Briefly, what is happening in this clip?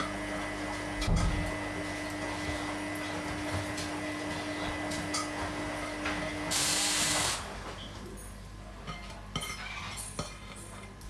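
A steady machine hum.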